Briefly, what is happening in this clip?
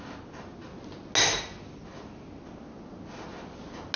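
Blacksmith's hammer striking a hand-held chisel set into a red-hot steel leaf on the anvil, sinking the vein pockets into the leaf.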